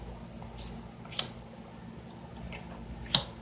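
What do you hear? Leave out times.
Oracle cards being laid down one at a time on a cloth-covered table: light handling and sliding.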